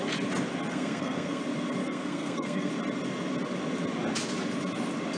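Steady running rumble inside a Kawasaki R160B subway car as the train gets under way after its doors close, with two sharp clicks about four seconds apart.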